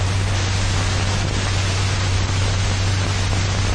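Steady hiss and low hum of an old 1940 film soundtrack, with a few faint crackles.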